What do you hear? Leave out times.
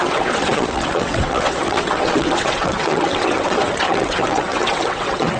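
Small waves slapping against the hull of an aluminum fishing boat: an irregular run of sharp splashes and knocks over a steady wash of water and wind.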